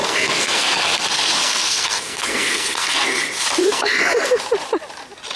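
Crunching, scraping hiss of snow as a bulldog puppy runs through it and pushes a plastic sled across it, easing off near the end. Short bursts of a voice come in at the start and again about three and a half seconds in.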